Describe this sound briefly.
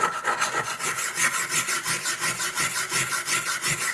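Steel wire brush scrubbing rust off an old iron pocket-knife blade on a wooden board.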